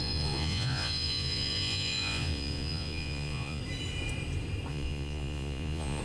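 CSX intermodal freight train's cars rolling past with a steady low rumble, with thin high-pitched wheel squeal over it.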